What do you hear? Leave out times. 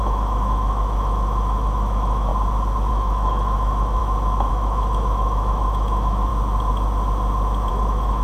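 Steady background hum and hiss with no distinct events, the constant noise floor of the recording.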